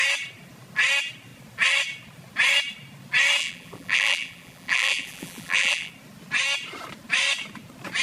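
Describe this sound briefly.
A duck calling over and over.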